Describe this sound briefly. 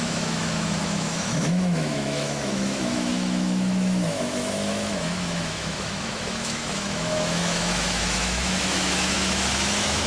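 Ferrari F430 V8 engines idling in slow traffic.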